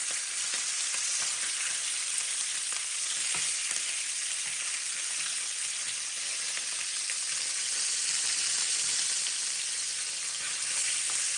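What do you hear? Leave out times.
Whole horse mackerel frying in hot vegetable oil in a frying pan.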